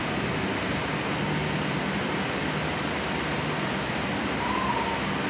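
Steady hiss of room background noise with a faint low hum; no distinct strokes or knocks stand out.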